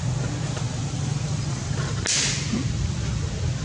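A rubber balloon bursting with a single sharp pop about two seconds in, as a monkey holding it pops it, over a steady low rumble.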